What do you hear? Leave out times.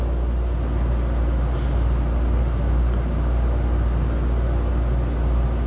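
Steady low hum of running machinery.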